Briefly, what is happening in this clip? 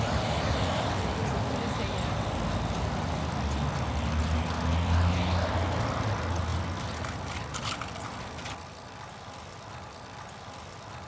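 City road traffic heard from a moving bicycle: car engines and tyre noise passing close by.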